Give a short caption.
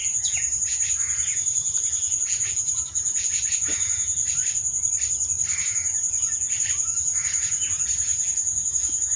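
A steady high-pitched insect trill, with faint bird chirps now and then.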